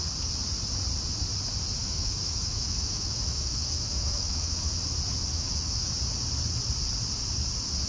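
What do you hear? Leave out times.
Steady chorus of night insects, crickets, a continuous high shrill with no change in level, over a low rumble.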